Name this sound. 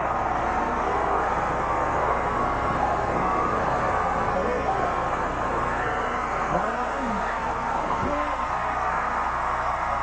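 crowd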